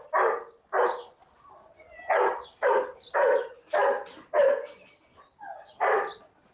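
A dog barking repeatedly: a run of three barks, then five, then one more near the end, with a short pause between the groups.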